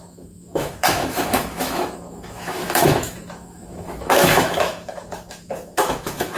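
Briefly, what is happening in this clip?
Scissors snipping ties and cardboard packaging being handled: scattered short snips, scrapes and rustles.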